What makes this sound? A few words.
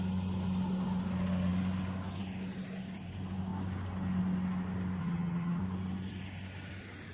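combine harvester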